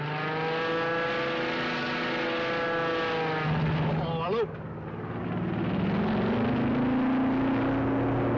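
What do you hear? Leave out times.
Propeller airplane engines running loudly through stunt flying, their pitch rising and falling several times as the planes dive, climb and swing past.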